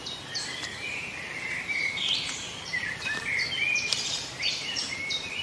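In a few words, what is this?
birds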